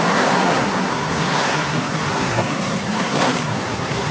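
Steady outdoor background noise: an even, faint hiss with a soft knock about three and a half seconds in.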